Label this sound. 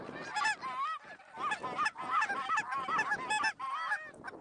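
goose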